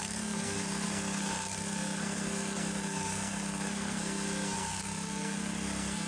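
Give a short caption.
Small engine of a kerb-extruding machine running steadily at constant speed.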